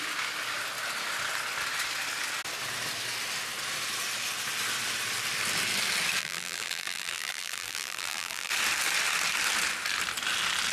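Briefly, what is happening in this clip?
HO scale model train running on the layout's track: a steady rattle and whir of the small wheels on the rails and the geared motor.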